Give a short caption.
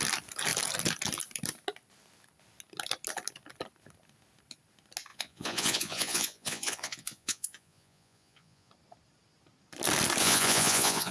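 Plastic food packaging crinkling and rustling as it is handled, in repeated spells with pauses.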